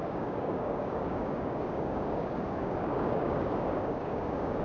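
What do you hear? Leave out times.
Steady rushing cabin noise of a light aircraft in cruise flight: engine and airflow blended into an even hiss with only slight slow swells.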